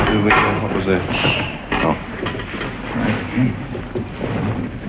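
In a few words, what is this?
voice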